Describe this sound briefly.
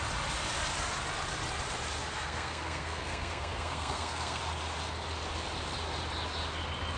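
Hand-pump pressure sprayer misting liquid onto a foamed engine bay.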